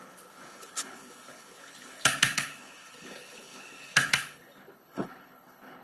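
Water running steadily, broken twice by brief loud clusters of sharp clattering knocks, about two and four seconds in; the running dies away soon after the second clatter.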